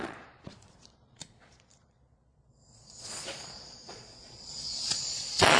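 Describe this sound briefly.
Gas blowtorch.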